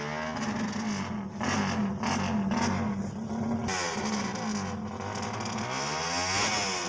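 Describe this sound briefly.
Drag-race motorcycle engine revving.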